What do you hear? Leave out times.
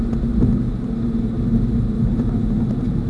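Cabin noise of a Boeing 737-800 rolling on the ground just after landing: a steady low rumble of engines and wheels.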